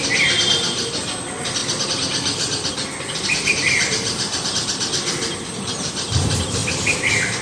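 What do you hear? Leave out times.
Birds and insects: a continuous fast, pulsing insect trill.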